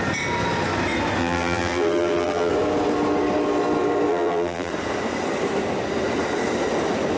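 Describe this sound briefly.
Amtrak P42DC diesel locomotives leading the California Zephyr past at speed, blowing the horn as they go by: its pitch drops.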